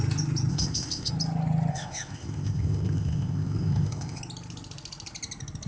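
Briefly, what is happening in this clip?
Male lovebird chattering in long runs of fast, high chirps with short breaks.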